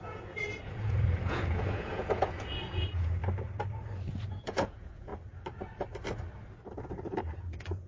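A screwdriver working the screws of a gas stove's pipe fitting: scraping and rubbing of metal on metal with scattered sharp clicks, the loudest about four and a half seconds in.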